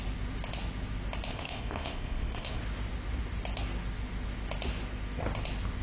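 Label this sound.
computer mouse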